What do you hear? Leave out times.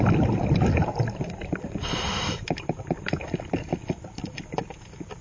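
Diver breathing through a regulator, heard underwater.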